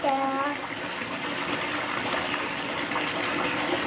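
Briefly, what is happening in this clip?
Bath tap running into a filling bathtub.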